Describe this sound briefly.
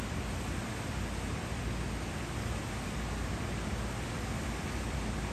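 Steady low roar of city background noise, even throughout with no distinct events.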